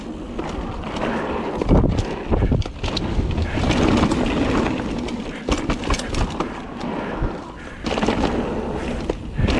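Mountain bike riding down a dirt singletrack: tyres rolling and crunching over the trail, with frequent clicks and rattles from the bike over bumps and uneven bursts of low rumble.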